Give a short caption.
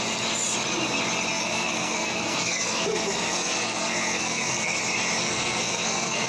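A steady mechanical hum and hiss with faint high whining tones, unchanging throughout.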